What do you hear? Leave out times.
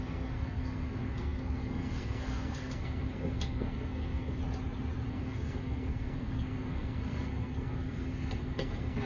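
A screwdriver driving the screws of an outlet cover plate: scattered small clicks and scrapes of the tip on the screws and plate. Under them runs a steady low hum.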